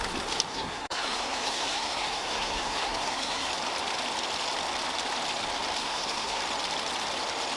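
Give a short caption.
Steady rushing hiss of falling water.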